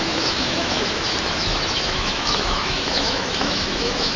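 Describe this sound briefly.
Many small birds chirping over a steady outdoor background noise, with short high chirps coming thick and fast.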